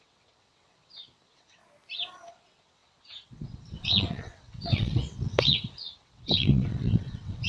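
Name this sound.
bird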